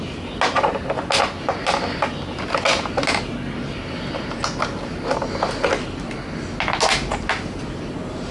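Sharp clicks and taps from hands handling an A.P.S. UAR501B airsoft rifle's body, coming in short runs with pauses between.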